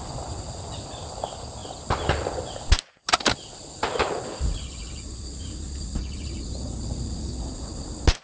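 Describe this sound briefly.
Bergara BMR bolt-action .22LR rifle firing Lapua Center-X match ammunition.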